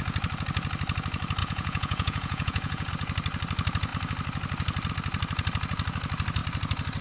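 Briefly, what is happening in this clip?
Single-cylinder 'Peter' diesel engine of a tube-well pump running steadily with a rapid, even knock. Water gushes from the outlet pipe and splashes into a concrete tank.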